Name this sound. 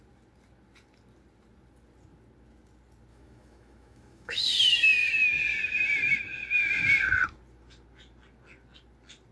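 parrot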